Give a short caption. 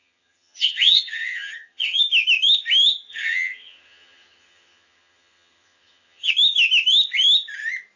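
Orange-headed thrush (anis merah) singing.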